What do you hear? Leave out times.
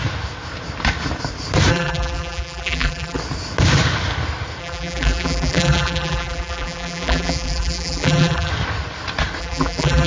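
Daytime fireworks.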